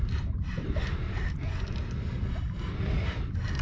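Fishing reel being cranked fast against a hooked shark: a steady run of quick mechanical ticks, over low wind rumble on the microphone.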